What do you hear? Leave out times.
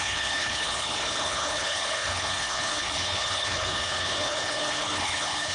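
CNC wood router spindle running at a steady high whine while its bit cuts shapes into a fibreboard sheet, over a steady rushing cutting noise.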